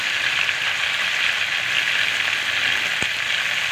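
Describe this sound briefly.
Slices of pork liver sizzling in hot cooking oil in a pan: a steady, even frying hiss.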